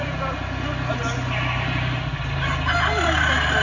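A rooster crowing, one long drawn-out call in the second half, over a low steady rumble.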